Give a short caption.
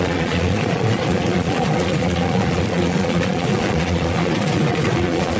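Heavy rain pouring off the edge of a tiled roof in streams and splashing down below, a dense, steady rush of water.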